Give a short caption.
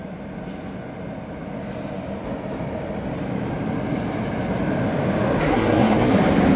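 DB class 189 electric locomotive hauling a container freight train, approaching and passing.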